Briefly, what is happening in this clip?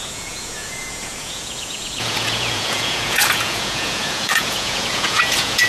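Stones knocking and clinking against each other as they are set into a fire ring.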